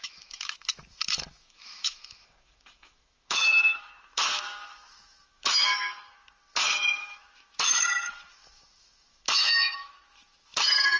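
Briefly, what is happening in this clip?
Sig P226 Mk25 9mm pistol shots with steel targets ringing after the hits: about eight loud clangs with a short metallic ring.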